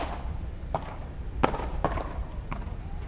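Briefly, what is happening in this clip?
Beach tennis paddles hitting the ball in a rally.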